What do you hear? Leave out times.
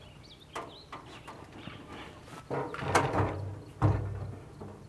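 A hand-held screwdriver and screws clinking and knocking against the grill's sheet-metal chamber as the hopper screws are driven in by hand: a few irregular sharp knocks and rattles.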